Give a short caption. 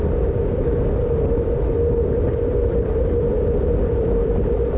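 Steady wind rush and road rumble on a road bike's handlebar-mounted camera while riding fast in a bunch of cyclists, with a constant mid-pitched hum throughout. It is loud and unbroken.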